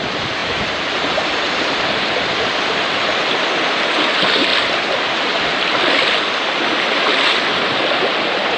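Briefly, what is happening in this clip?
Rushing water of a rocky river's shoals: a loud, steady wash that starts suddenly.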